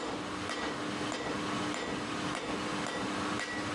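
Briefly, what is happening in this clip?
Blacksmith's hammer forging hot steel on an anvil.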